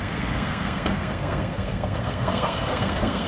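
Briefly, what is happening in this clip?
BMW X6 M50d's straight-six diesel engine running under throttle while the SUV slides in circles on snow, its tyres spinning through the snow, with wind noise on the microphone.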